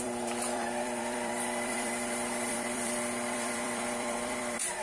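Small benchtop lathe running steadily with a 3D-printed plastic plug spinning on its spindle while the plug is hand-sanded. Near the end a click as it is switched off, and the hum starts to fall as the motor winds down.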